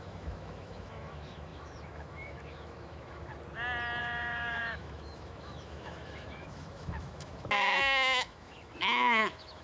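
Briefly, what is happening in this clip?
Sheep bleating, several separate calls.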